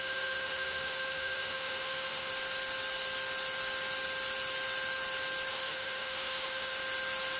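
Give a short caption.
Brushless outrunner motor spinning an 8x6 three-blade propeller at steady throttle on a thrust stand.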